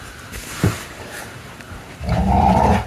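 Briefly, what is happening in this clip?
Pit bull growling in play over a ball.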